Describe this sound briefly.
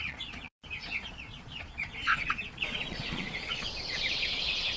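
A flock of chicks chirping continuously, many short high peeps overlapping into a steady chatter.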